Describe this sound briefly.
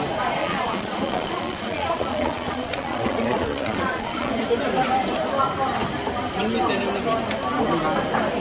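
Meat sizzling on a charcoal-heated mukata grill dome, a steady hiss, under the indistinct chatter of voices at nearby tables.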